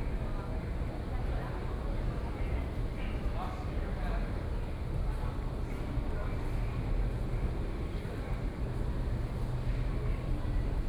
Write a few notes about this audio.
From the street to go into the underground floor of the station, After the station hall toward the station platform, Then enter the subway car, Binaural recording, Zoom H6+ Soundman OKM II